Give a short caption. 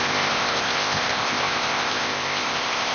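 Stream water running steadily, a constant rushing wash.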